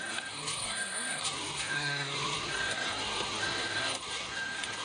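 Front-discharge concrete mixer truck running as it pours concrete down its chute, a loud steady din. A reversing alarm beeps about once a second over it.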